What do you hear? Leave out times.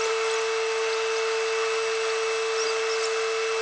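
An air compressor runs with a steady high whine while a sandblaster's air hose blasts in spells of loud hiss.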